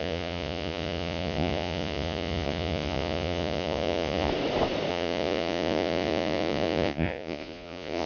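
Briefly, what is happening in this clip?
Mountain bike riding fast down a leaf-covered dirt trail: a continuous rushing noise of tyres and air.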